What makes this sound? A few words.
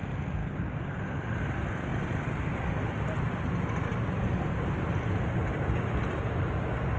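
ambient noise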